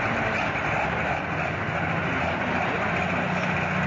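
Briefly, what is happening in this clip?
Light pro stock pulling tractor's turbocharged diesel engine running steadily at low speed while hooked to the sled before the pull.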